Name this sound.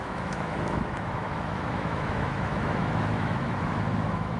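train horn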